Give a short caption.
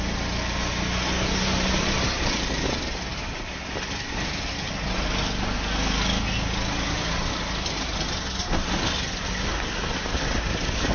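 Auto-rickshaw engine running while riding, heard from inside the passenger cabin: a steady low engine hum with road rattle, easing off and picking up again a few times as it slows and speeds up.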